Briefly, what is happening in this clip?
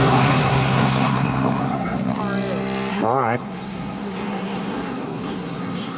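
Saito 100 four-stroke glow engine on a large RC J3 Cub, opened up as the plane passes low and climbs away instead of landing.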